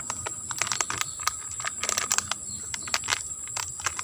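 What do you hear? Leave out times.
Insects chirring steadily at a high pitch in grassy surroundings, with a fainter steady tone beneath.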